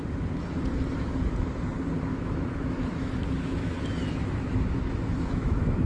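Wind rumbling on the microphone over a steady low hum, while a baitcasting reel is cranked to retrieve the lure.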